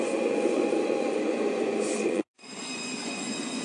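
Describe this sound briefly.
Luas tram running along its track, heard from the front of the tram: a steady rumble with a faint high whine.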